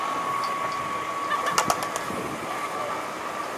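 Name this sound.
bird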